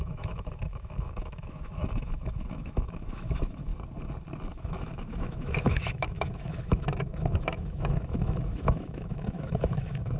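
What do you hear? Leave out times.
Steady wind rumble on a GoPro camera's microphone.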